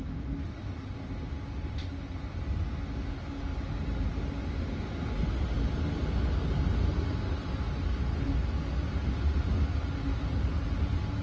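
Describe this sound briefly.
Freight train of autorack cars rolling past at speed.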